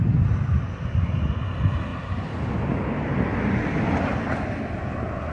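Street traffic: car and pickup truck engines and tyres passing on the road. A louder low rumble in the first second or so settles into a steady hum, with a faint whine rising and falling about two-thirds of the way through.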